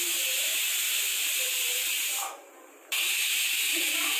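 Pressure cooker whistling: steam jetting from the weight valve in a steady hiss, which fades out a little past halfway; after a short gap a second whistle starts abruptly, a little louder. Each whistle is one of the three counted to time the cooking.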